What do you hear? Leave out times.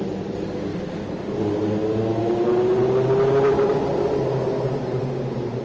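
Motor vehicle engines running in a road tunnel.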